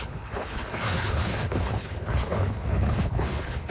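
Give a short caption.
Camouflage fabric seat cover being pulled, stretched and tucked over a truck seat: irregular rustling and handling with scattered knocks and thumps, and a few short murmured vocal sounds.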